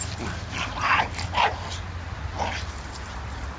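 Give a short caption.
Shiba Inu giving short barks and yips.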